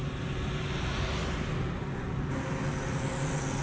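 Steady running of a vehicle: a continuous low motor hum under a rumble of motion noise, with a faint higher tone and hiss joining about two and a half seconds in.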